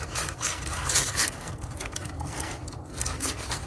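Collapsible metal camp stove being packed into its black fabric pouch: fabric rustling and metal scraping in quick, irregular strokes, loudest a little over a second in.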